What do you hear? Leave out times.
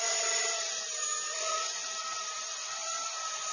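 Angle grinder with a disc running against a steel ax head: a steady high motor whine that sags a little under load, over the hiss of the disc on the metal.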